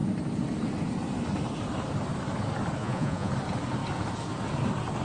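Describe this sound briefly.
Ride-on miniature garden railway train running along its track, a steady rumble of wheels and locomotive heard from a trailing passenger car.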